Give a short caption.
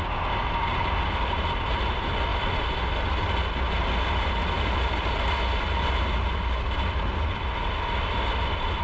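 Motorcycle being ridden at a steady speed: an even engine drone mixed with wind and road rumble, with no change in pace.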